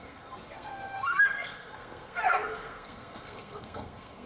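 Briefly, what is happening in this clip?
Shouted verbal cues from a handler to an agility dog: a few short calls.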